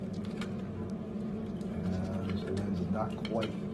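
Light plastic clicks and taps as the clear plastic cornea piece of an anatomical eye model is fitted back into place, over a steady low hum.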